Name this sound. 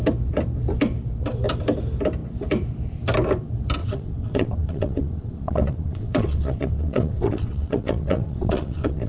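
headlight adjuster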